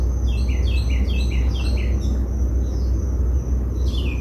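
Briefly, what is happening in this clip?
Outdoor night chorus.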